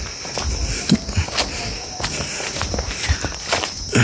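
Footsteps of someone walking along a path through tall grass and shrubs, heard as scattered soft thumps and rustles, the loudest a thump about a second in. A steady high hiss runs underneath.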